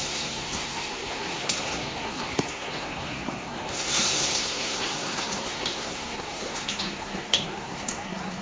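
Hot oil in a kadai sizzling and crackling as bottle-gourd garelu (rice-flour vadas) deep-fry. The sizzle swells each time a fresh patty is slipped in: at the start, about three and a half seconds in, and again near the end.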